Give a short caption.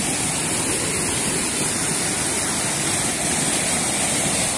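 Water cascading over rocks in a small waterfall: a steady rush of falling water.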